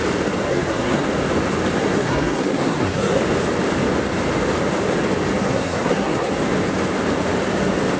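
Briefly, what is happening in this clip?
Poultry processing line running: the overhead shackle conveyor's trolleys rolling along their rail with a constant rattling din, and a faint steady high whine over it.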